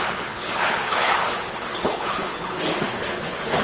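A dog whining faintly over the hum of an indoor hall.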